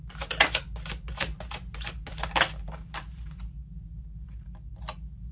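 A deck of oracle cards being shuffled by hand: a quick run of crisp card snaps and taps for about three seconds, then one more tap near the end.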